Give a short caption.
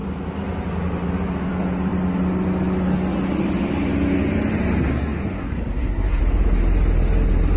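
Heavy diesel trucks passing along a highway, their engines making a steady low rumble with traffic noise.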